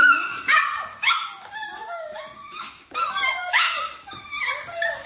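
A puppy barking in a quick run of short, high-pitched yips, many of them sliding down in pitch, ending in a longer falling whine.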